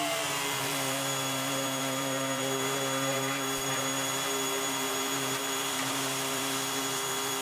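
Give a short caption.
Pressure washer running steadily with the hiss of its spray blasting loose paint and surface rust off a pickup's roof.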